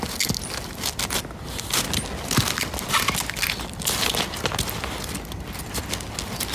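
Finnish Lapphund pawing and rubbing its face on a frozen puddle, with thin ice and dry leaves crackling and crunching in irregular sharp snaps and scrapes.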